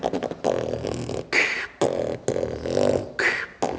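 Voices making beatbox-style mouth percussion and vocal sounds in a choppy rhythm, with two short hissing sounds, the first about one and a half seconds in and the second near the end.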